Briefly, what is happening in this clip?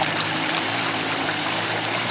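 Low, steady running of an off-road vehicle's diesel engine, its pitch shifting up and down as the vehicle crawls through deep mud ruts, under a steady rushing noise.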